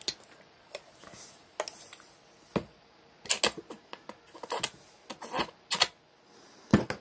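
Handling noise: an irregular run of sharp clicks and light taps, several close together in the middle and the loudest two near the end.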